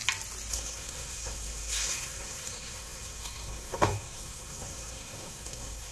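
Spiced egg batter sizzling steadily in mustard oil in a non-stick frying pan as it sets into an omelette. A few faint clicks and one light knock about three and a half seconds in.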